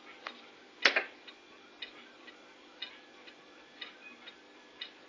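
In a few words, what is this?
fruit machine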